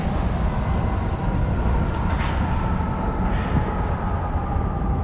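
City street traffic: a steady low rumble with a faint whine drifting slowly lower, and a few light clicks.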